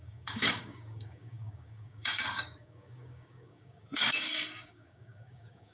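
A spoon clattering three times, about two seconds apart, the last the loudest, as spoonfuls of yogurt are tapped off onto chicken pieces in a bowl.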